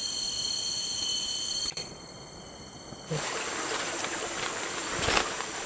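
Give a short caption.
Cicadas in the rainforest canopy giving a steady, high-pitched, alarm-like whine of several layered tones, some cutting out and coming back.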